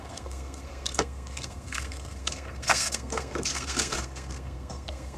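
Rubber eraser rubbing on cardstock in short, faint scratchy strokes at irregular intervals, rubbing out a pencil line, with light handling of the card.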